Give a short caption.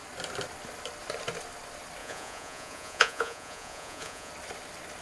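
A few light clicks and taps as a plastic salt container and its lid are handled while salt is measured out.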